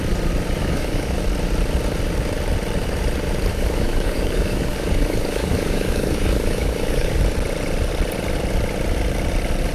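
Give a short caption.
Motorcycle engine running steadily while riding along at a constant speed, with wind rushing over the microphone.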